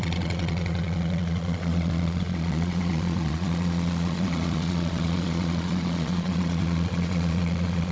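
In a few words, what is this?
motorcycle engine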